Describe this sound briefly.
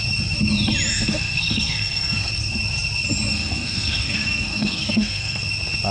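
Steady insect drone of crickets or cicadas, two even high tones.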